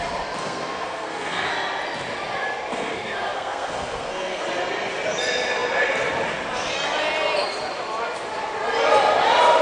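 Gym sounds of a basketball game in play: a basketball bouncing on the hardwood court and players' and spectators' voices, echoing in a large hall.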